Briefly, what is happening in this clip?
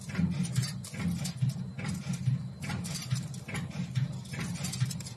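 High-speed cold-forging machine (bolt and nut former) running: a steady low machine hum under rapid, irregular metallic clacking from the forming strokes and parts.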